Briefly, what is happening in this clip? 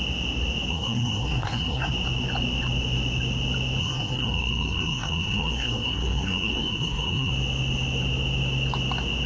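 Night insects trilling steadily on one high pitch, with scattered sharp clicks and crunches of raccoons eating dry food from bowls.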